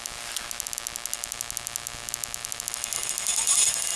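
Electric scooter's rear hub motor turning the wheel under power, heard faintly as a rapid ticking of about ten ticks a second over a low hum.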